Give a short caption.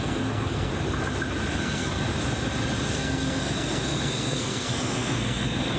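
Freight train of hopper wagons hauled by a diesel locomotive passing, a steady rumble and clatter of wagon wheels on the rails.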